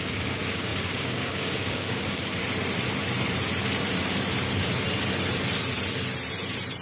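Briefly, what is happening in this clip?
Workshop machinery: a steady hiss with a high whine.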